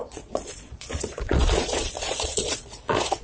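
Clear plastic wrap crinkling and tearing as it is pulled off a cardboard box, in dense crackles that are busiest in the middle.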